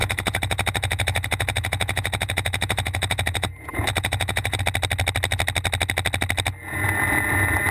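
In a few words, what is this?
paintball marker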